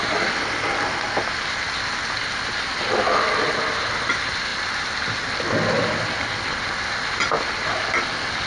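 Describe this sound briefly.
Marinated chicken and pork sizzling in hot oil on a bed of diced onion in a frying pan: a steady frying hiss.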